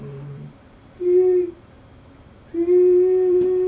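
A man's voice humming a low note, then two steady beep-like notes at the same pitch, a short one and then a long one, mimicking a handheld metal detector wand going off.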